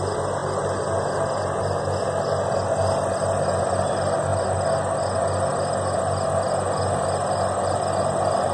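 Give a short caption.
Insects calling in a steady chorus, one high trill held steadily and another pulsing rapidly. Under them runs a low, steady drone of boat engines on the water.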